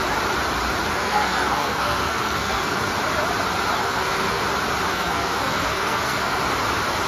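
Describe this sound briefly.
Steady rushing noise, with faint shouts of small children at play.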